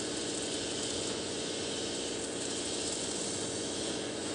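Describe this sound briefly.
Stick welding on a steel frame: the arc crackling and hissing unevenly over a steady hum.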